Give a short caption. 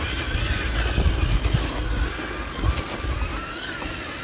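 Radio-controlled crawler's electric drive motor and gears whining as it is driven, the pitch rising and falling with the throttle, with a low rumble underneath.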